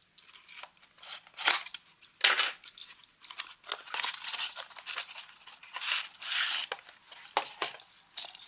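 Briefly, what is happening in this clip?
Close-up handling sounds of a portable door lock being unboxed: a cardboard box opened and tapped, a fabric drawstring pouch rustling, and sharp metallic clinks of the lock's steel plate and chain. The clicks and rustles come in quick irregular bursts.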